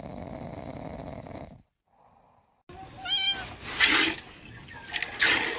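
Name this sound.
snoring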